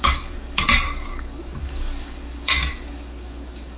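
Metal spoons clinking against ceramic soup bowls as soup is stirred and scooped up: three sharp clinks, each with a short ring.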